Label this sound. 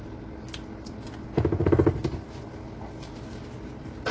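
hand mixer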